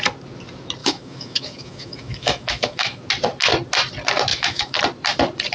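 A run of light, sharp, irregular clicks and taps, a few isolated ones at first, then several a second from about halfway in, like fingers typing or small stiff objects being handled.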